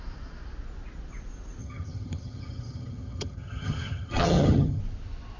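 A loud, dull bang about four seconds in and a softer one about a second later, over a low rumble.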